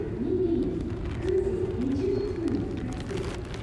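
Airport public-address announcement: a woman's voice over the terminal loudspeakers, echoing in the large hall, giving a final check-in call for a departing flight.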